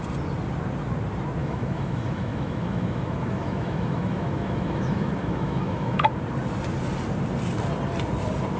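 Steady low engine-like rumble, with a short sharp chirp about five and a half seconds in.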